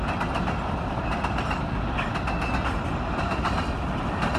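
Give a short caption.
Loaded freight train of CSX coal cars rolling past, a loud, steady rumble and clatter of steel wheels on the rails.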